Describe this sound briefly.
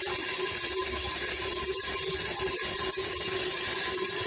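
Onion-and-spice masala frying gently in oil in a brass pot.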